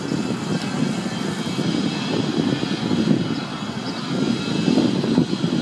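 Wind buffeting the microphone, a low rumble that swells and eases in gusts.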